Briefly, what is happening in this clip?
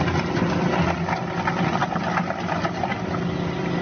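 Wood crushing and grinding machinery running steadily under load. It makes a continuous motor hum over a dense crackle and rattle of wood chips and shavings being shredded and conveyed.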